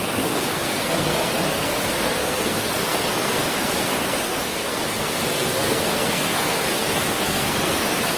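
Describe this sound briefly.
Underground waterfall plunging into a pool, a steady rushing of falling water.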